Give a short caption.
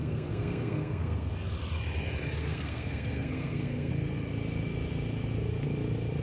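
A motor vehicle passing, over a steady low rumble.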